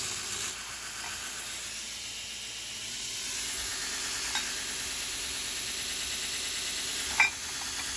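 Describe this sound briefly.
2x72 belt grinder running.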